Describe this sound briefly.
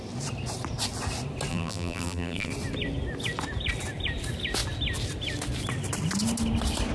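A tennis ball being hit back and forth on an outdoor court.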